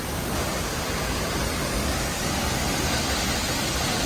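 Steady rushing of a waterfall plunging into a pool.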